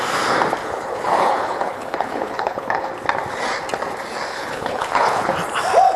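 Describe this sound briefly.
Ice hockey skate blades scraping and carving on rink ice, with sharp clacks of sticks and puck during play around the net.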